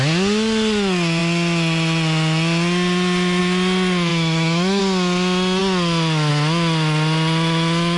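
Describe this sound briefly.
Stihl chainsaw cutting into the base of a Robinia trunk at full throttle, its engine note sagging and wavering as the chain bites into the wood. Several times it drops back to idle between cuts and revs back up into the wood.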